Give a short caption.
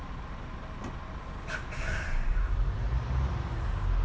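Scania R410 truck's 13-litre six-cylinder diesel idling.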